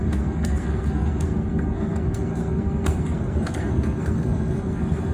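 Steady background hum with a low rumble and a faint steady tone, broken by a few faint clicks.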